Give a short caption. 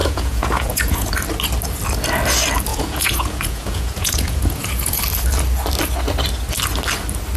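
Close-miked eating: a person biting and chewing crunchy fried food, with many irregular crisp crunches and crackles and wet chewing in between, over a steady low hum.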